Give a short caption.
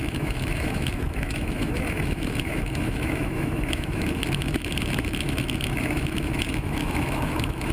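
Steady wind rumble on the microphone of a handlebar-mounted camera on a road bike riding at speed, mixed with road noise.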